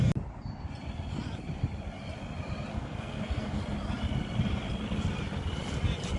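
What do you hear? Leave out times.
Traxxas TRX-4 RC crawler's electric motor and gearbox whining faintly as it tows a trailer across grass.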